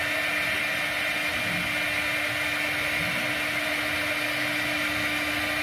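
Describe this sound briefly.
Plastics-processing machine running steadily.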